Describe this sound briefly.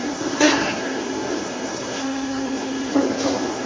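High-reach Volvo EC750E demolition excavator working a building with its shears: a steady engine and hydraulic hum whose tone comes and goes. Sharp knocks and crashes of breaking and falling debris are scattered through.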